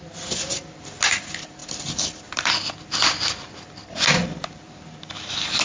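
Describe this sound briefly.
Thick plastic jigsaw puzzle pieces being picked up, set down and slid over a sheet of card: irregular clicks and knocks with short scraping and rustling strokes.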